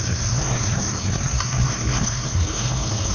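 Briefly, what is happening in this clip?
Steady, high-pitched drone of insects, cricket or cicada-like, running without a break over a low rumble.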